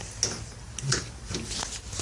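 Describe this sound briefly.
Steel parts of a tool post base plate and its bolt clicking and scraping as they are handled and fitted onto a lathe's slide.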